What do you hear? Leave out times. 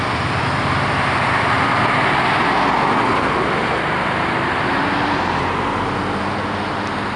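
Cars driving past close by.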